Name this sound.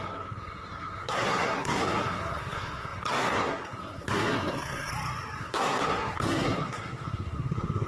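firecracker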